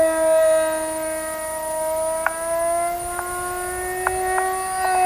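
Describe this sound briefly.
Two-stroke MP-JET .061 model-aircraft engine on a small radio-controlled plane in flight.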